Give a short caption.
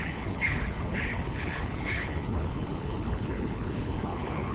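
Tropical garden ambience: a steady high-pitched insect drone.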